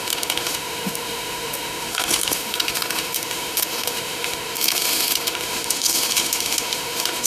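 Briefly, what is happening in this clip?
Clicks, taps and small rattles from a handheld oscilloscope's plastic case and circuit board being handled and screwed back together with a screwdriver, in irregular clusters.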